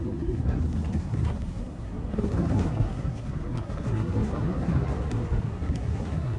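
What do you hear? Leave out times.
Toyota RAV4 driving over a gravel and dirt road, heard from inside the cabin: a steady rumble of tyres and engine with scattered small ticks and rattles.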